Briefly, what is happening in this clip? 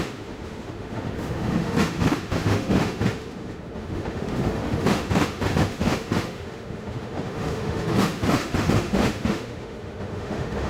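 Freight train tank cars rolling through a level crossing over a steady rumble.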